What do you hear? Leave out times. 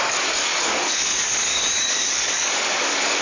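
Sawmill machinery running loudly and steadily as a large ipe log travels on the mill carriage.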